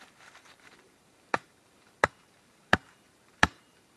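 A wooden stake being driven into the ground with sharp, evenly spaced blows: five strikes about two-thirds of a second apart, starting one and a half seconds in, after some faint rustling.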